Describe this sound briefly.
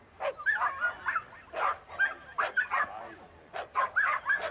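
Dogs yelping, whining and barking excitedly in quick, repeated high-pitched cries.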